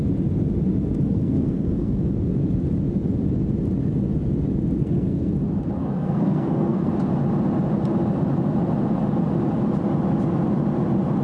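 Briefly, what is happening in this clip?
Jet airliner cabin noise heard through the window seat: a loud, steady rush of engines and airflow that shifts in character a few times.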